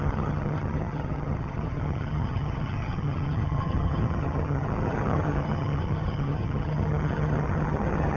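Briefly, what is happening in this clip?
Steady motorcycle engine and traffic noise while filtering through slow, heavy city traffic.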